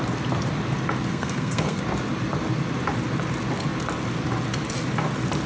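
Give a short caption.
Beaten egg sizzling in a nonstick frying pan as it is stirred and scrambled with a wooden spatula, with frequent light clicks and scrapes of the spatula on the pan.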